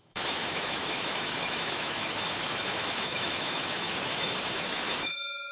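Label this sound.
electric bell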